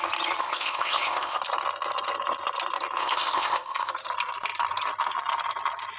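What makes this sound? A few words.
pouring water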